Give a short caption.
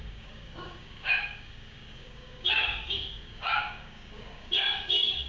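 A dog barking repeatedly: about eight short barks, irregularly spaced and some in quick pairs.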